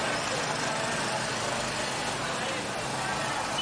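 Street ambience: steady traffic noise with indistinct voices of people nearby.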